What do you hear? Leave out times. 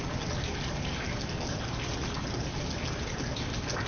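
Steady rain: a continuous hiss with many individual drops ticking through it.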